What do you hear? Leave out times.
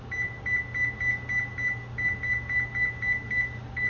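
Oven control panel beeping as its buttons are pressed: a quick run of short high beeps.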